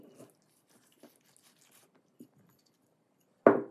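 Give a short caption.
Hands rubbing salt into a raw whole duck on a wooden cutting board.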